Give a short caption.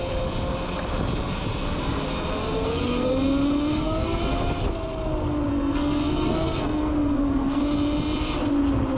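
Cake Kalk& electric motorcycle on the move: its electric drivetrain gives a pitched whine that rises and falls with speed over a steady rush of riding noise.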